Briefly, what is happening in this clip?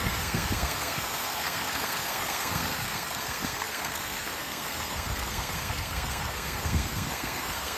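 Steady rain falling on trees, lawn and patio, an even hiss, with low rumbles that swell and fade now and then.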